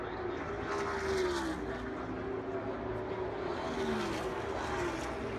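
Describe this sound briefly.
NASCAR Cup Series stock cars' V8 engines at full throttle passing one after another, each engine note dropping in pitch as it goes by, over a continuous drone of the rest of the field.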